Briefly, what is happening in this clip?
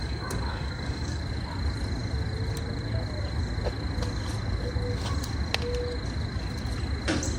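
Outdoor garden ambience: a steady high-pitched insect trill runs throughout, with scattered short bird chirps and a few short low calls in small groups. A couple of sharp clicks, from stems or pruners being handled, stand out briefly.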